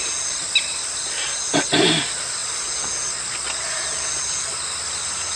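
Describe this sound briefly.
Insects trilling steadily in the background.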